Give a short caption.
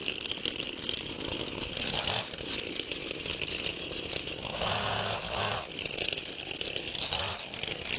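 Two-stroke chainsaw running at idle.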